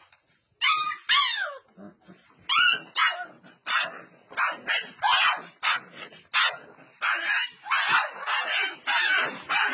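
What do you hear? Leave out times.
Dog yips and whimpers.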